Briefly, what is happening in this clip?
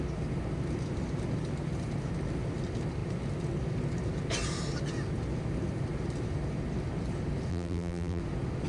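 Steady low rumble inside the cabin of an Airbus A319 taxiing, from its jet engines at taxi power and the airframe rolling over the taxiway.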